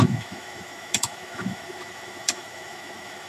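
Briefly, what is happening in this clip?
A few faint, sharp computer mouse clicks, spaced out, some coming in quick pairs like double-clicks.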